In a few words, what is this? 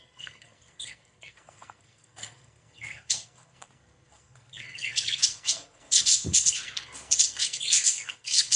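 budgie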